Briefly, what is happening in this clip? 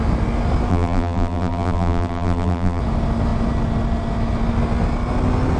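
Honda sport motorcycle engine running under way, heard from the rider's position with steady wind rush over the helmet microphone.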